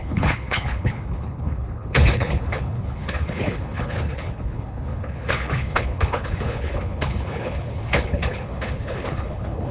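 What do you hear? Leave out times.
Irregular knocks and clatter of boots and hands on an extension ladder as a worker climbs it.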